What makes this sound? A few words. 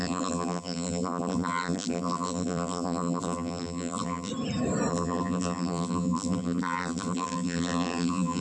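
crow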